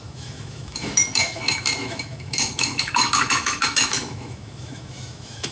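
A paintbrush clinking against a glass rinse jar: a run of quick ringing taps, about six a second at their fastest, starting about a second in and stopping about four seconds in.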